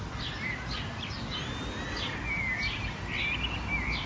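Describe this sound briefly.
Birds chirping repeatedly in short, quick notes, some sliding in pitch, over a steady outdoor background hiss and low rumble.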